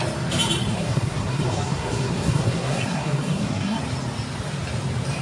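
Steady low rumble of motor-vehicle traffic, with a few faint high chirps about one and a half seconds in.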